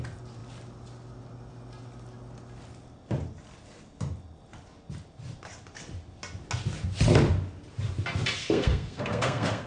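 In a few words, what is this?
cabinet door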